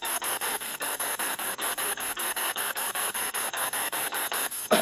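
Spirit box sweeping through radio stations, giving a steady static that chops on and off about six times a second. Near the end a brief, louder fragment of voice-like radio sound breaks through the static.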